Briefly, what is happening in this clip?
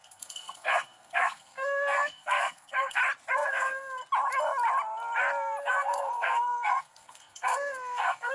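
Hunting beagles baying on a scent track they have just struck, giving a steady run of short, repeated bays.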